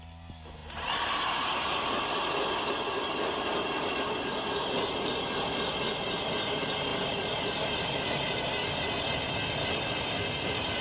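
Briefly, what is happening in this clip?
Power ice auger drilling a hole through lake ice.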